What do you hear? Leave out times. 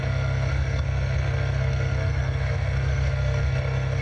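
Yamaha Grizzly 600 ATV's single-cylinder four-stroke engine running under way.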